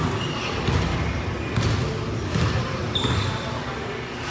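Basketball bouncing on a gym court during play, several dribbles, with short high sneaker squeaks on the floor.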